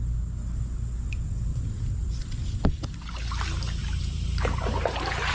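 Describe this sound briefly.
Kayak paddle strokes.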